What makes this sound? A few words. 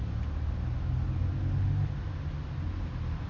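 rumble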